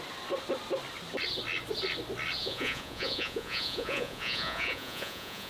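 Birds calling: a string of short, low calls repeated several times a second, joined from about a second in by a run of higher, sharper calls that stop a little over four seconds in.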